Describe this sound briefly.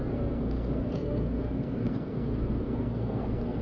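Steady low drone of a ship's machinery, with a few faint clinks of cutlery against a plate.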